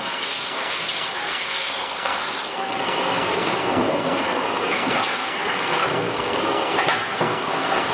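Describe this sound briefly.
Hot-forging machinery for socket head cap screws running loud: a constant hissing industrial din with occasional knocks.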